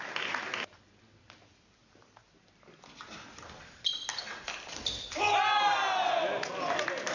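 Table tennis rally in a large hall: sparse sharp clicks of the ball off bats and table for a couple of seconds, ended by a loud shout that falls in pitch, then crowd applause. A loud falling voice also fades out at the start.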